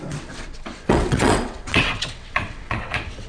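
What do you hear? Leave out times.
Hard plastic parts of a cordless task light and its mount being handled and snapped apart by hand: a run of sharp clicks and knocks.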